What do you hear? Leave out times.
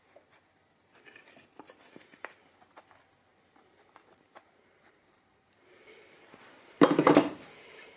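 Light handling sounds: small clicks, taps and scrapes of a thin plywood piece against a metal surface.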